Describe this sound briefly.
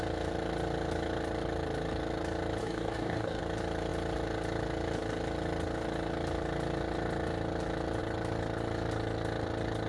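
Motor of a small outrigger fishing boat running steadily, the boat under way.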